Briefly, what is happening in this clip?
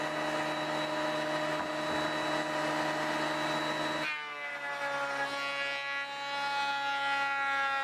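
Electric benchtop thickness planer running with a loud whine over a rush of noise, planing scarfed wooden boat longitudinals down from 5/4 to 3/4 thickness.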